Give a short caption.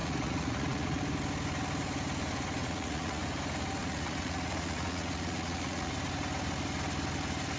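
Band sawmill running with a steady hum as its band blade saws lengthwise through a large log.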